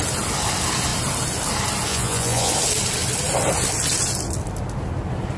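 Garden hose spraying a stream of water onto a rubber tire, rinsing off bleach cleaner. The steady spray and splash stop about four and a half seconds in.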